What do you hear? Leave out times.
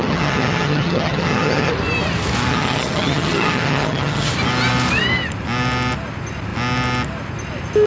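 Samsung smartphone ringing with an incoming call.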